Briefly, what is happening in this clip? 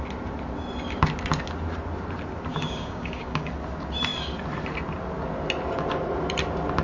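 Light clicks and taps of small metal parts as a Magnum FS30 four-stroke model engine is handled and worked apart by hand, with a few short high chirps scattered among the clicks.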